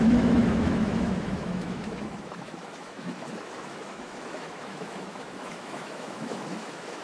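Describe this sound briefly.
Steady rushing ambient noise with a low hum under it.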